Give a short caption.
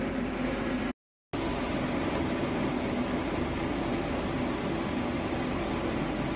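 Roller-conveyor shot blasting machine running: a loud, steady mechanical drone with a hum.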